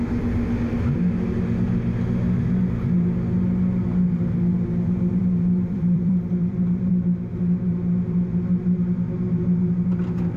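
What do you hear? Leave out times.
Heavy diesel construction machinery running steadily at close range: the engines of a slipform concrete paver and a tracked excavator, with a steady low drone.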